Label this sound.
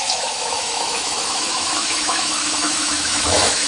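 water tap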